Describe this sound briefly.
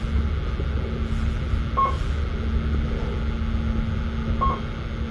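Lift car travelling with a steady low hum.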